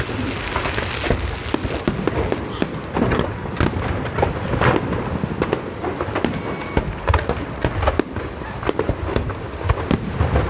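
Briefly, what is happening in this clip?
Fireworks display.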